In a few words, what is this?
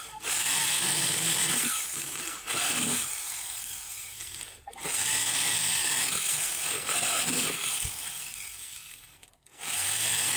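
power drill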